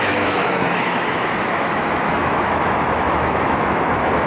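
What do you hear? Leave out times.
Steady noise of dense multi-lane highway traffic. Under it.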